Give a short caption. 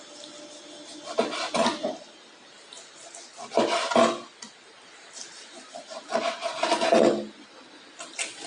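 Large kitchen knife slicing boiled beef tongue on a wooden cutting board.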